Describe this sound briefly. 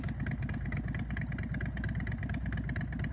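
A custom chopper motorcycle's V-twin engine idling steadily and loudly, with a fast, even beat of exhaust pulses.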